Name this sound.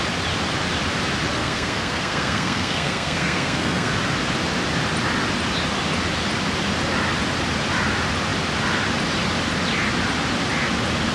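outdoor ambience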